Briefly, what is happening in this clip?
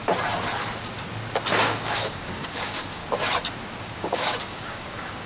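Several short, irregular scrapes and light knocks of a hand trowel working tar onto roofing membrane and metal counter flashing.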